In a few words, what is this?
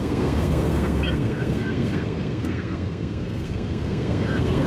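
ocean waves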